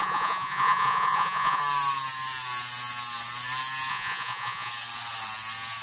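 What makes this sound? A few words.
disc sander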